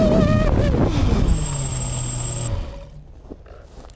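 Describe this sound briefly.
Hexacopter's six brushless motors and propellers whining steadily in flight.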